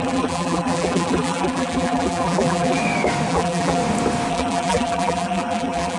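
Cleaver blade knocking down on a floured wooden board as rolled dough is cut into strips for youtiao (Chinese fried dough sticks): about a dozen sharp, irregularly spaced knocks. A steady high hum runs underneath.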